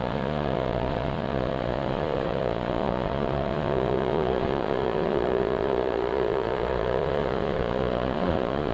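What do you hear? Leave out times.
Motorcycle riding at road speed, heard from the rider's position: a steady rush of wind and road noise over the engine. The engine note steps up and down several times.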